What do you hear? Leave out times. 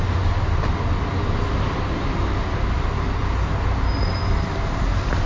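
Steady low rumble of outdoor street noise.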